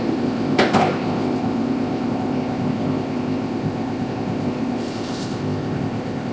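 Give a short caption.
Steady machine hum with two constant tones, broken by a few short knocks and clatters as sandwiches are cut and handled on a counter.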